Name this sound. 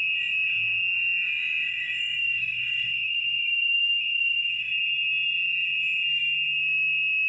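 tone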